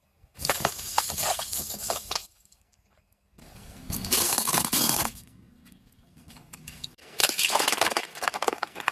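A car tyre crushing hard plastic toys and a ceramic plate under its weight: four separate bursts of cracking and crunching, with short quiet gaps between them.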